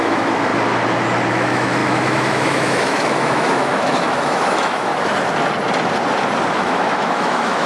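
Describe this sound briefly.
Busy road traffic: a steady wash of tyre and engine noise from cars, vans and lorries passing.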